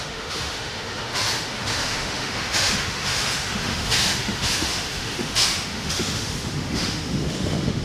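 Steam locomotive C11 207 chuffing slowly as it passes at low speed, a hissing exhaust beat about every second and a half. The low rumble of wheels on rail grows louder near the end as the trailing cars roll by.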